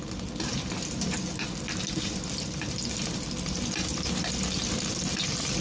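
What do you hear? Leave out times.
Sliced ginger and onion sizzling in hot oil in a rice cooker's nonstick inner pot, as they are sautéed. Wooden chopsticks stir them, clicking against the pot again and again.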